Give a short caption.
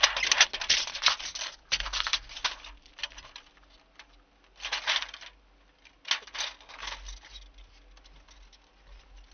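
Sheet of trim coil being cut into strips on a Tapco sheet-metal brake: irregular bursts of metallic rattling and scraping as the sheet is handled, clamped and slit along the brake's rail, with quieter pauses between.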